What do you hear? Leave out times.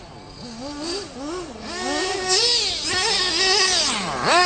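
Radio-controlled cars racing on a dirt track, their motors repeatedly rising and falling in pitch as they speed up and slow down.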